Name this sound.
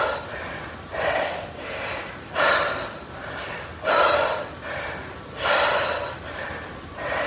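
breathing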